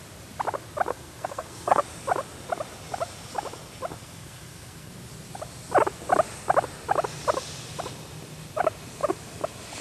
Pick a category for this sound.
Sound effects > Animals